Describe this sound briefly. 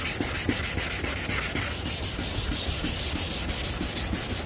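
Sandpaper scrubbing steadily over a 2006 Honda CR-V's headlight lens, taking off the old, soft clear coat.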